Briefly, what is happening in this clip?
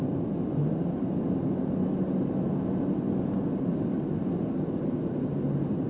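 Steady road and engine noise inside a car's cabin while it drives along, an even rumble with no change in loudness.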